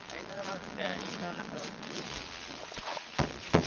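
Indistinct voices talking in the background, then a few sharp knocks near the end.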